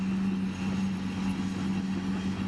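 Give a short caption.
Caterpillar 320D hydraulic excavator's six-cylinder diesel engine running steadily as the machine works.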